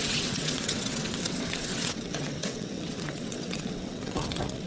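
Eggs sizzling and crackling in hot oil in a frying pan as they are turned with a spoon, the sizzle loudest in the first two seconds.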